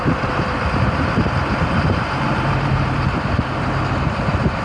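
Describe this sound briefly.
John Deere tractor's diesel engine running steadily at low speed.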